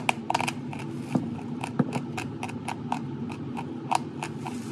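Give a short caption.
Chalk being bitten and chewed: sharp, irregular crunches and cracks scattered throughout, over a steady low background hum.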